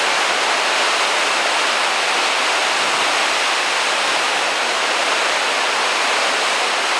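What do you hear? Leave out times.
Rough sea waves breaking and churning against rocky sea cliffs: a steady, dense rush of surf with no separate wave breaks standing out.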